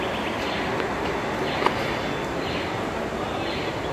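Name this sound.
bird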